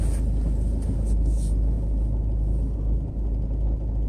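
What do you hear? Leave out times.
A car driving, heard from inside the cabin: steady low engine and road rumble, with a few short hissing swells over it and a couple of low bumps.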